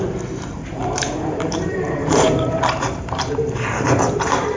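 A person chewing food eaten by hand, faint, with several short crunching clicks along the way.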